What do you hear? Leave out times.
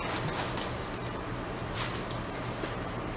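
Plastic bags and packing wrap rustling and crinkling as they are pulled open by hand, with irregular crackles, over a steady low hum.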